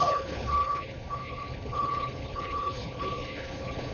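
Concrete mixer truck's backup alarm beeping about seven times at a steady pitch, roughly one and a half beeps a second, the last beep faint, while the truck's diesel engine runs underneath.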